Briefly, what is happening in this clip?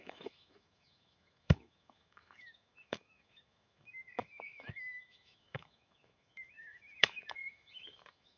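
Rough stones knocking and clacking against each other as they are dropped and set down one by one into a stone ring on dry ground.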